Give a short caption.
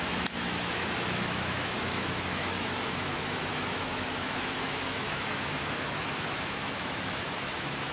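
Heavy tropical rain pouring down, a dense, steady hiss of rain hitting the road, puddles and leaves.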